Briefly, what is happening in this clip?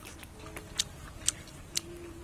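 Close-up chewing of a mouthful of steamed fish.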